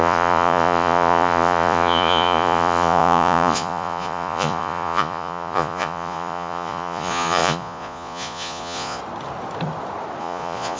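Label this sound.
tool handling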